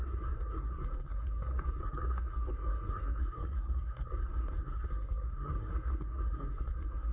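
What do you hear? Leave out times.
Wind buffeting the microphone of a camera on a road bicycle moving at race speed: a loud, steady low rumble with a steady hum above it.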